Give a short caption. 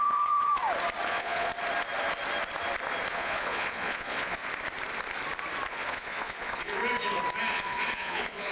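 An audience clapping steadily throughout.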